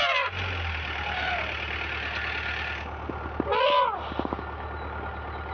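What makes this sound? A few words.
vehicle engine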